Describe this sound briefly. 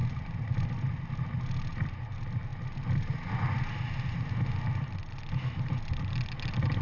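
Toyota Tacoma pickup driving over a desert dirt track, heard from a camera mounted on the outside of the truck: a steady, fluctuating low rumble of engine, tyres on gravel and wind across the microphone.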